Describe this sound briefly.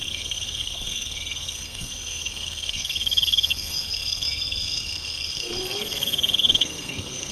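Night insects, crickets, chirping.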